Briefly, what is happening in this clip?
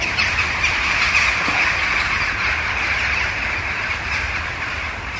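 A large flock of crow-family birds calling all at once, a dense, steady chorus of many overlapping caws, over a low steady rumble.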